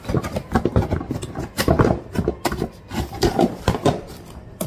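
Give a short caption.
Steel tiffin box being handled: irregular clicks, knocks and clatter of metal parts.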